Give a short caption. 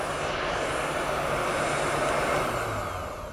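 Electric heat gun's blower running steadily, blowing hot air to shrink heat-shrink tubing over a cable end.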